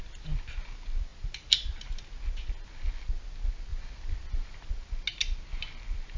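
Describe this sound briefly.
Ratchet torque wrench tightening engine bolts to torque in a cross pattern: irregular metallic ratchet clicks, some in quick pairs, over a low rumble of handling.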